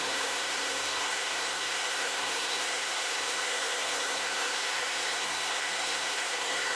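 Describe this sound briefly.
Electric heat gun running steadily, its fan making a constant rushing noise with a faint whine, as it is used to melt old lead solder and strip paint from car body panels.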